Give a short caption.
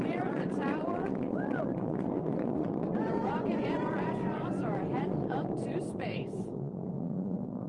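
Onlookers cheering and whooping over the steady rumble of a New Shepard rocket's BE-3 engine during liftoff and climb.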